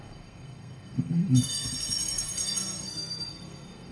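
A small metal altar bell struck once about one and a half seconds in, its high ringing fading away over about two seconds.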